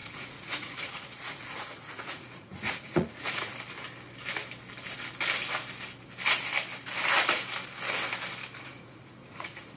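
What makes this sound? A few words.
plastic wrap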